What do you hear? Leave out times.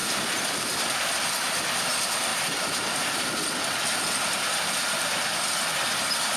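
Massey Ferguson 6190 tractor pulling a Welger AP830 small square baler through straw: the tractor engine runs steadily under the baler's continuous mechanical clatter as it picks up and packs the straw.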